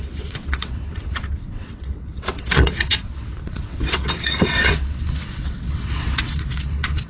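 Steel linkage pin and its retaining clip being worked out of a compact tractor's three-point linkage lower lift arm: metallic clinks and jangles, with a burst about three seconds in, a denser ringing cluster about four and a half seconds in, and light ticks near the end.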